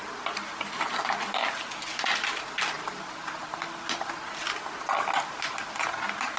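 Plato side cutters snipping off component leads on a small circuit board, with the board and cutters being handled. It is a series of sharp, separate metallic clicks a second or so apart.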